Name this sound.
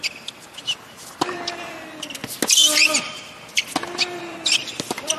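tennis ball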